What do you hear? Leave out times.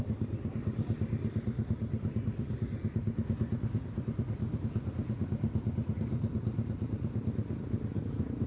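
Yamaha Jupiter MX King 150's single-cylinder four-stroke engine idling with a steady, evenly pulsing beat while the bike waits at a stop.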